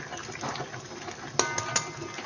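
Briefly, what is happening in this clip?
Stand mixer's motor running steadily, its flat beater paddle turning in a stainless steel bowl and creaming beef fat and sugar.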